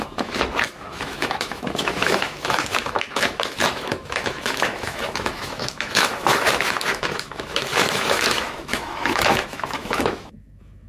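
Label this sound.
paper bag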